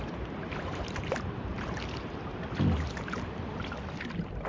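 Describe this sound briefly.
Kayak paddling on calm water: small irregular splashes and drips as the paddle blades dip and lift.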